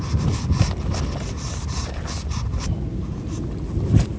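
Rubbing and scraping handling noise close to a body-worn camera's microphone as the angler's arms and clothing move against it, with a steady low rumble underneath. There is a stronger single knock about four seconds in.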